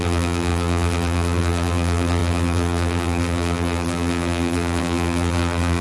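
Ship's engine-room machinery running: loud, steady diesel-engine noise with a deep hum and a constant hiss.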